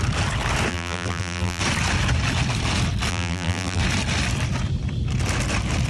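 Plastic bag crinkling and rustling with water splashing as a bagful of crabs and shrimp is tipped out into shallow water, making a dense crackle.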